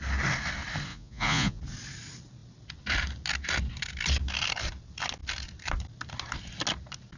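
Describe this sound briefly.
Paper cut-outs and stickers being handled on a journal page with metal tweezers, making irregular crinkles, small taps and scraping rustles.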